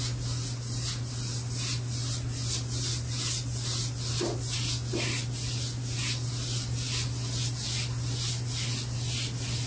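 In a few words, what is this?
paintbrush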